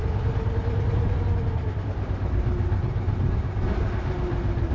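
Fishing boat's engine running steadily: a low rumble with a faint hum that settles slightly lower in pitch about two seconds in.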